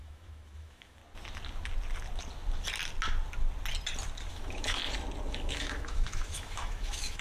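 Footsteps crunching over debris, irregular crunches and crackles starting a little under one and a half seconds in, over a low rumble.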